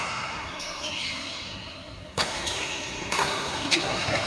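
Badminton rally: sharp racket strikes on the shuttlecock, a hard one about two seconds in, with short high squeaks of court shoes on the floor.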